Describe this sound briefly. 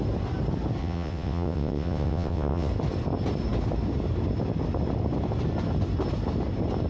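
Train running on the track, heard from the open door or window with wind on the microphone and the wheels clattering over the rails.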